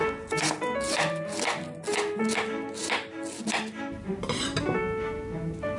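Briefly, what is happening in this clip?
Chef's knife shredding cabbage on a wooden cutting board.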